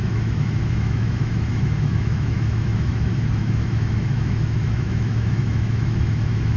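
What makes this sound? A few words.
airliner cabin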